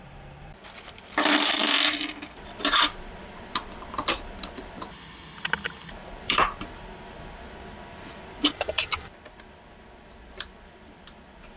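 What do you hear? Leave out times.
Steel bayonet parts being worked and handled.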